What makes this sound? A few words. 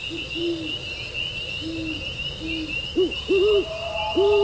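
owl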